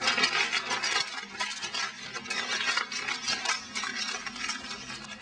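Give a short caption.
A sheet of paper being crumpled into a ball by hand.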